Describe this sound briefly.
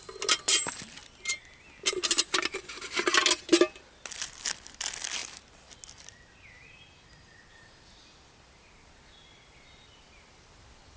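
A metal mess tin and the food packed in it being handled: the lid clip and lid knock and clink against the pot.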